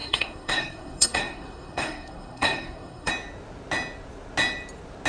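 Steel hammer blows on an anvil: about nine evenly spaced strikes, roughly three every two seconds, each followed by a short metallic ring.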